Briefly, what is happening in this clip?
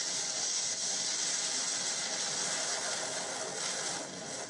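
Boat under way: its engine running steadily beneath a loud rush of wind and water, with wind buffeting the microphone unevenly in the later part.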